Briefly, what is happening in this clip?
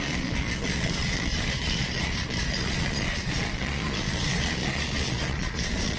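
Long freight train of flat wagons loaded with steel coils rolling past close by: a loud, steady rumble and clatter of steel wheels on rail, with a thin, steady high squeal from the wheels.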